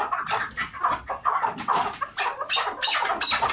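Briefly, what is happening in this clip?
Caged chukar partridges calling without a break in a long run of rapid, chattering notes: the 'hıngırma' call of the keklik.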